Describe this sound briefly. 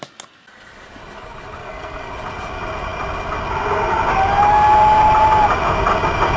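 Model railway trains running along the track with a steady rhythmic beat: first a small model steam tank locomotive pulling goods wagons past.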